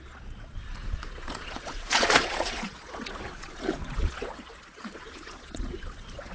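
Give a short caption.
Shallow water lapping around oyster-covered rocks.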